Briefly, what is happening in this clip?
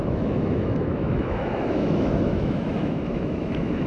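Sea surf breaking and washing up a sand beach, with wind rushing over the microphone: a steady rush of noise without a break.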